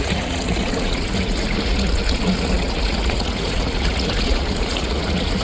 diekirch, antoniusstroos, fountain
Another fountain with a group of donkey figures. Here some parts of the metal figures like legs or ears can be moved.
international village scapes - topographic field recordings and social ambiences
Diekirch, Luxembourg, August 2011